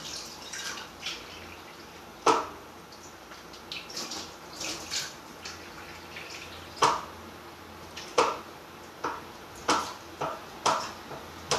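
Dishes and glasses being washed at a kitchen sink: water splashing and dripping, with about eight sharp clinks and clatters of crockery, one about two seconds in and the rest coming quickly in the second half.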